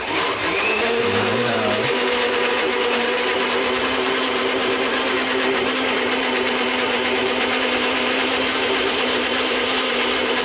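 Electric countertop blender switched on about half a second in, its motor rising in pitch as it spins up and then running steadily while it grinds a soto spice paste of candlenuts and Javanese spices.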